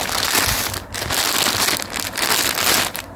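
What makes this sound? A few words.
plastic wrapper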